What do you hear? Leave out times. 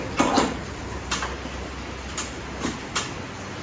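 Scattered light clicks and taps, about eight at irregular spacing, from a welding spool gun and its cable being handled at a MIG welder.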